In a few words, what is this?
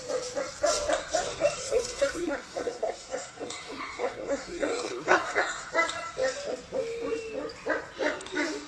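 dog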